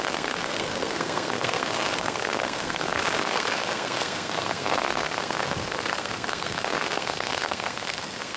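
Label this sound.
rain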